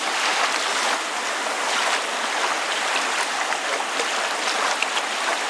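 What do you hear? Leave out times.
Gentle water lapping with rain falling steadily: an even hiss with soft, irregular splashes.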